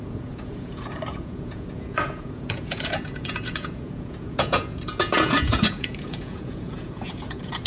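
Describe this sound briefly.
Metal clinks and knocks as a pressure cooker's lid and whistle weight are fitted.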